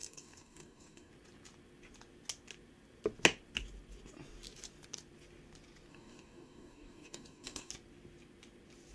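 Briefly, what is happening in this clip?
Yu-Gi-Oh trading cards being handled and flicked through, scattered clicks and short rustles of card stock.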